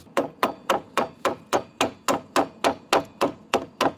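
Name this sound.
chisel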